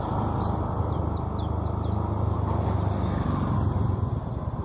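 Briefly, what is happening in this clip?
Steady low engine hum and road noise from a vehicle on the move, continuing without a break.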